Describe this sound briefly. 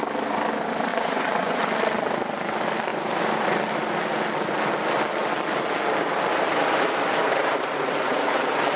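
BK 117 twin-engine rescue helicopter approaching to land, its rotor and turbine noise growing louder as it comes in overhead.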